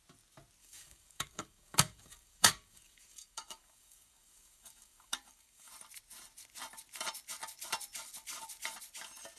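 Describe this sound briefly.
Painted sheet-metal and brass parts of a toy steam engine clinking and knocking as they are handled and fitted together.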